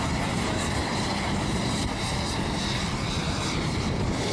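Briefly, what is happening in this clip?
An aircraft engine running, a steady rushing noise with a faint high whine over it.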